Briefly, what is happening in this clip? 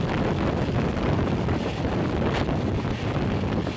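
Heavy wind buffeting the microphone held out at the side of a fast-moving express train, over the steady rumble of the coach running on the track.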